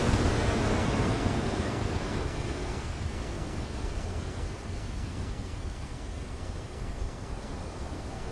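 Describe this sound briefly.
North Sea waves breaking and washing up the beach, a steady wash of noise that swells and eases as the waves come in.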